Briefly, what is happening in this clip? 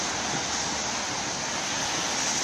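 Steady rushing noise of rain and wind on an open station platform.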